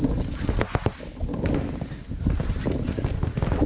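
Wind and rain buffeting the microphone of a camera mounted on a paintball marker, with a quick run of sharp paintball shots about half a second in and a few more single snaps later.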